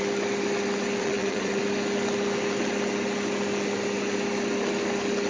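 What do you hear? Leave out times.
Paramotor engine and propeller running in flight, a steady drone whose pitch holds constant throughout, over a continuous hiss of rushing air.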